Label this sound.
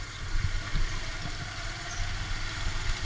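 motorcycle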